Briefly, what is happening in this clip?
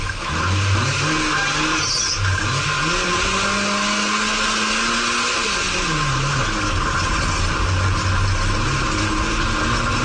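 Race car engine heard from inside the cabin on a dirt autocross track, revs climbing and falling several times.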